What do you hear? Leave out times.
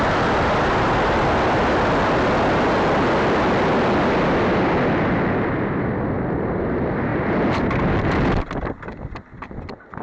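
Onboard view of a model rocket's climb on an AeroTech F50-6T motor: a loud, dense roar of motor and rushing air over the tiny camera's microphone.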